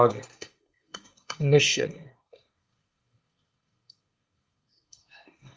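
Computer keyboard keys clicking in short quick runs as a word is typed, between brief bits of a man's speech near the start and about one and a half seconds in.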